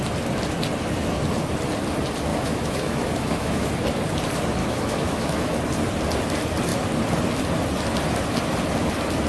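Floodwater gushing up out of a street drain and rushing across a flooded road: a steady rush of water with scattered small splashes, cutting off abruptly near the end.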